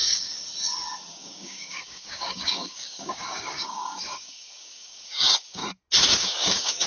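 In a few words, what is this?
air blow gun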